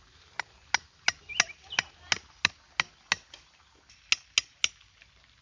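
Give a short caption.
Knife blade chopping bamboo.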